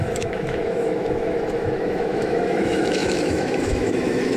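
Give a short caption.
Radio-controlled semi truck driving up close, a steady mechanical drone with a few light knocks along the way.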